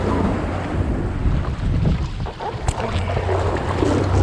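Wind buffeting the microphone over the boat's outboard motors running, with water splashing alongside the hull. A single sharp knock about three seconds in.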